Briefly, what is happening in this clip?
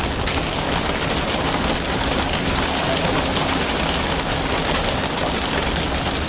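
Fishing boat's engine running with a steady low hum under a constant loud rush of water and wind noise.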